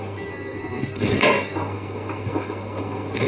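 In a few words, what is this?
knife chopping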